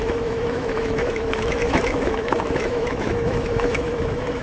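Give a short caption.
Electric bike motor whining steadily over the rumble of tyres on a dirt trail, with a few sharp knocks as the bike goes over bumps.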